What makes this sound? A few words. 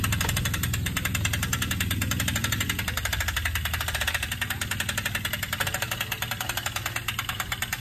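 crank winch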